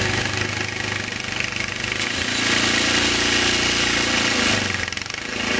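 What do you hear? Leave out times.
Walk-behind snow blower's small gasoline engine running steadily under load.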